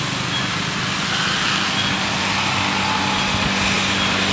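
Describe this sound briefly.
A motor vehicle's engine humming steadily in the background.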